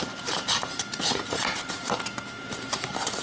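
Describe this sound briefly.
Paper insert from a Kinder Surprise egg handled between the fingers: soft, irregular rustles and small crinkling clicks.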